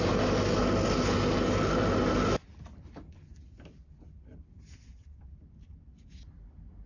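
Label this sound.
drill press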